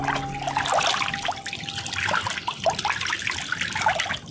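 Water splashing and trickling in a fish tank, with many small irregular splashes and drips.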